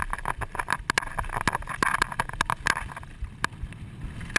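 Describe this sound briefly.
Trek Fuel EX full-suspension mountain bike riding over a dirt trail: a continuous rumble of tyres on packed dirt, with many small clicks and rattles from the bike as it goes over bumps.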